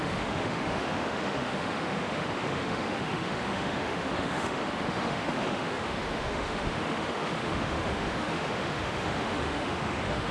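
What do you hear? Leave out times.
Umpqua River water rushing, a steady, even wash of noise with no change in level.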